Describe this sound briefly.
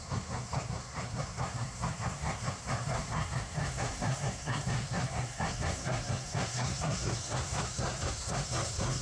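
Pennsylvania Railroad B4a-class 0-6-0 steam switcher No. 643 working past with a short train, its exhaust chuffing in a quick steady rhythm over hissing steam.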